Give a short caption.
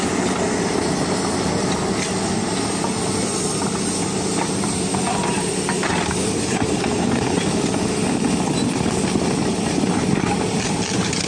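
Large crawler excavator's diesel engine running hard under load while its single-shank ripper tooth tears into rock, with occasional knocks.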